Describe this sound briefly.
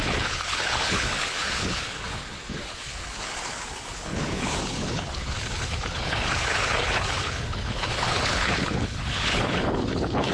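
Wind buffeting the skier's body-mounted camera microphone, with a steady low rumble, over the hiss and scrape of skis sliding and turning on packed, tracked snow.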